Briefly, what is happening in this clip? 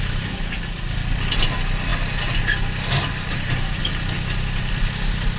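Compact tractor's engine running steadily while pulling a flail mower.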